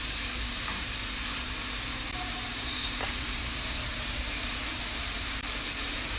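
Sliced mushrooms with onion, garlic, thyme and parsley sizzling in a frying pan as they give up their water, a steady hiss. A few faint scrapes come from a plastic spatula stirring them.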